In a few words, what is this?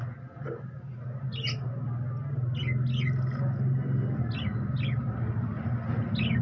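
budgerigar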